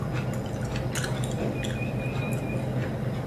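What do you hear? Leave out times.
Close-up eating sounds: rice being mixed with vegetable curry by hand on a plate, and chewing, with small clicks and soft wet squishes over a steady low hum.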